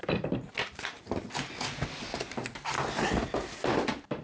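Cardboard packaging rustling and scraping as a toolbox shop stool is unpacked, with irregular knocks and thuds as its parts are lifted out of the box.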